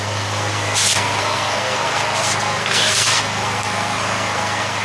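Spatula scraping across the flat-top griddle twice, once about a second in and again about three seconds in, over a steady low hum.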